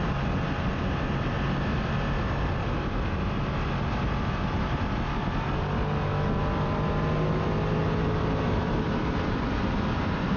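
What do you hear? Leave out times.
Ducati Streetfighter V2's V-twin engine running steadily under way, heard from the bike with dense wind and road noise.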